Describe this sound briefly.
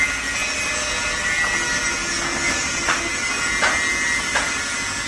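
Gravity-feed compressed-air spray gun hissing in bursts as paint is sprayed through a stencil, over a steady low hum.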